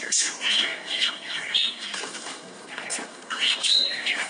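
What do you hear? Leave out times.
Cockatiels bathing in a shallow plastic tub of water, flapping their wings and splashing in short spurts, with sharp squawks and chirps scattered throughout.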